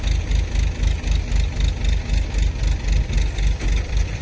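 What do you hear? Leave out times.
A crane's diesel engine running steadily under the load of hoisting a tractor.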